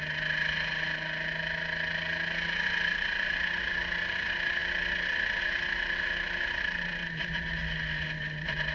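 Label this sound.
race car engine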